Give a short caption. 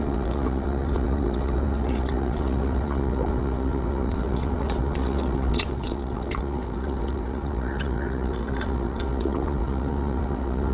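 Close-up chewing and crunching of crispy fried milkfish and rice eaten by hand, with scattered crisp mouth clicks. A steady low hum runs underneath.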